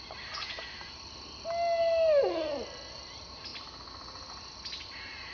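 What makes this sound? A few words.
owl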